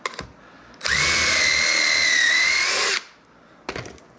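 Cordless drill boring a pocket hole through a wooden board with the stepped bit of a Kreg pocket-hole jig: a few handling clicks, then a steady high whine about a second in that runs for about two seconds and cuts off suddenly.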